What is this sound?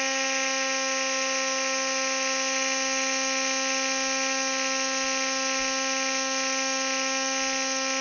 Sound effects > Objects / House appliances
blender motor mode 1
A blender spinning at the speed 1. Recorded with Zoom H6 and SGH-6 Shotgun mic capsule.
blender, blending, kitchen, motor